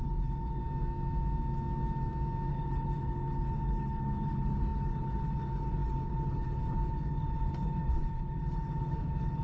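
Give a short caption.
Airbus A319 cabin noise while taxiing after landing: the engines run at idle over a dense, steady low rumble, with a steady whine throughout.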